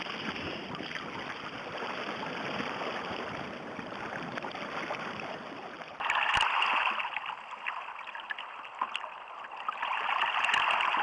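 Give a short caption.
Choppy sea water splashing and sloshing against a sit-on-top kayak's hull, close to a deck-mounted camera. The sound changes abruptly several times.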